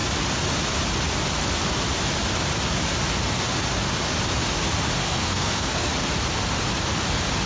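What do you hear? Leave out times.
A wide river waterfall pouring over rock ledges: a steady, loud rush of falling water.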